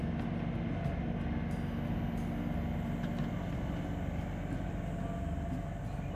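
Compact track loader's diesel engine running steadily at close range as the machine manoeuvres.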